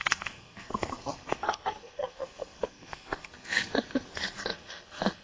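Handling noise from the camera rubbing against hair and skin: an irregular run of short clicks, rustles and brief squeaks that stops about a second before the end.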